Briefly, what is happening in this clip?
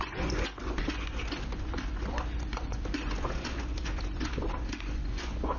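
Ice being crunched and chewed close to a clip-on microphone: a dense, unbroken run of sharp crackling crunches as a frozen block is bitten and ground between the teeth.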